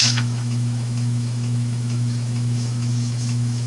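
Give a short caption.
Notebook paper being handled.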